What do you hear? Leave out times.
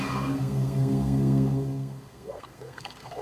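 Muffled underwater sound from a submerged camera.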